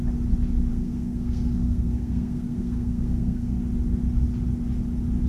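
Steady low room hum with a constant drone, and a couple of faint taps on the laptop keyboard.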